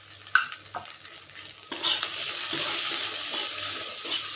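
Steel spatula stirring and scraping a ground sweet corn masala around a hot kadhai while the oil sizzles, frying the just-added spices into it. Two light clicks come in the first second. About two seconds in, the sizzle and scraping grow louder and keep on steadily.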